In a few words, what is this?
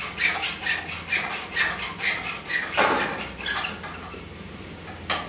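hacksaw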